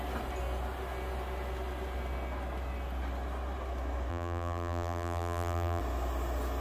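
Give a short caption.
Diesel engines of an excavator and dump truck running steadily.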